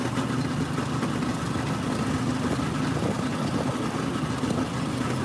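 The motorcycle engine of a tricycle (a motorcycle with a sidecar) running steadily, heard from inside the sidecar.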